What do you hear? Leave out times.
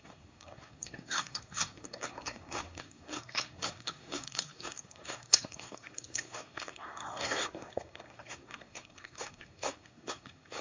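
Close-miked chewing of rice and mutton keema eaten by hand: a string of soft wet mouth clicks, with a few louder, noisier bursts spread through.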